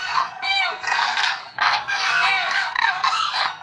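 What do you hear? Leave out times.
A large flock of demoiselle cranes calling all together: a dense, unbroken chorus of overlapping calls, with a few brief lulls.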